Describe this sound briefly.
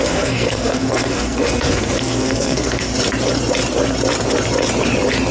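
Wooden spoon stirring thick simmering praline syrup in a metal pot, faint, with a few light clicks of the spoon against the pot. The candy is simmering after the butter and vanilla have gone in.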